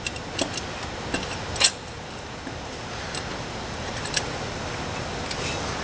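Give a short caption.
Scattered metallic clicks and clinks of a steel C-clamp being fitted and worked against a disc brake caliper to push its pistons back in.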